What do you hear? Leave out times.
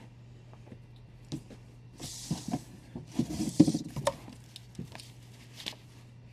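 Comic books being handled and pulled out of a cardboard shipping box.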